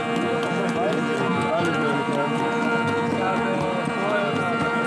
Obelių seniūnija, Lithuania - Rainbow shaman
European Rainbow Gatherings in the Baltics